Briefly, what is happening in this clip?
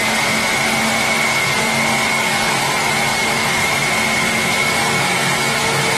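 Automatic tank polishing machine's abrasive discs running against a stainless steel tank shell: a loud, steady grinding hiss with a steady high whine and a lower motor hum that comes and goes.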